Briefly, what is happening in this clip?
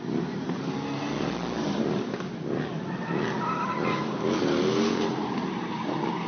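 A car doing donuts: its engine revving up and down while the spinning tires squeal and skid on the pavement.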